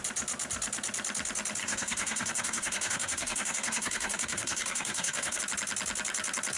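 Small 1931 IND-X 200 toy steam engine with a brass slide-valve cylinder, running fast under steam, giving a rapid, even chuffing and clatter as the brass flywheel spins.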